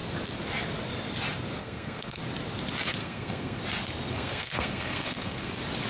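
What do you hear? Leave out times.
A puppy tussling with a string mop on a tile floor: scattered soft scrapes, scuffs and clicks of mop strands and paws on the tiles.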